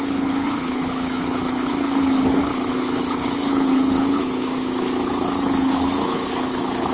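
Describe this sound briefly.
Engine of a homemade all-terrain vehicle on large low-pressure tyres, running steadily under load as it wades through a pond, with water churned up by its wheels.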